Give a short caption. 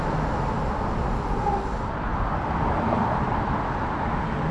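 Steady wind rush on the microphone and the hum of 5-inch fat bike tyres rolling on pavement as the bike speeds up.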